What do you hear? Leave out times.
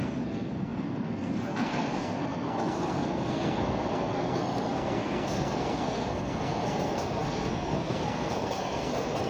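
A T1 subway train pulls into the station, running loudly along the platform.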